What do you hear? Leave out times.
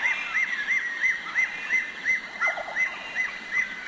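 Birds chirping and calling.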